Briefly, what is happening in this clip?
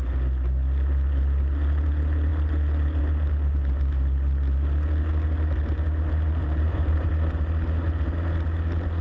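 Onboard sound of a racing hydroplane under way: its engine runs loud and steady.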